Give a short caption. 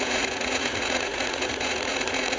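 Motorcycle engine running steadily at highway cruising speed, mixed with wind and road noise on the bike-mounted camera's microphone.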